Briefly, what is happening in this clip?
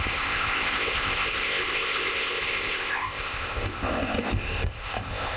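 Skimmer ice boat's runners hissing and scraping over the ice at speed, with a heavy rumble of wind buffeting the boat-mounted microphone.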